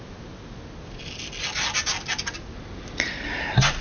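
Black mourning ribbons being torn by hand: a scratchy, rasping tear of fabric starting about a second in and lasting about a second and a half, with a fainter rustle near the end.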